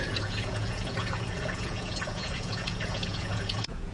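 Steady background noise with a low hum, cut off by a click near the end.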